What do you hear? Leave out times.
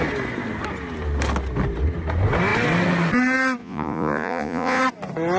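Snowmobile engines revving hard across a series of short crash clips, the pitch rising and falling sharply with abrupt cuts.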